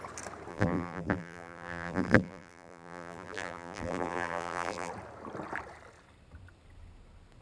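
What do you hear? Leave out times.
Kayak paddle strokes swishing and splashing through the water, with scattered sharp knocks and clicks.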